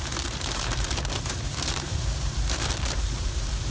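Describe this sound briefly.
Inside a car driving in heavy rain: a steady low rumble of engine and road noise.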